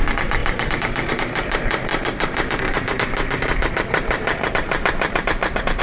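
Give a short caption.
Kreidler two-stroke single-cylinder racing motorcycle engine running on its stand: a rapid, even stream of firing pulses whose level swells and eases a few times.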